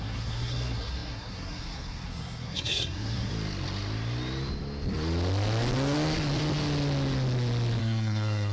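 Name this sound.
motorcycle engine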